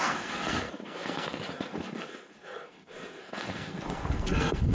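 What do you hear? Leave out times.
A single ski sliding and scraping over snow on a steep slope.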